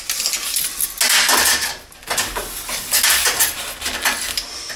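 Light metallic clatter and scraping from metal drywall framing and tools being handled, in a few short bursts.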